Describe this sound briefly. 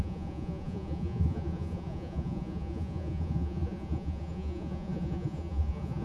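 Interior sound of a 2007 New Flyer C40LF city bus with its Cummins C Gas Plus natural-gas engine running as the bus drives, giving a steady low drone with a faint steady whine.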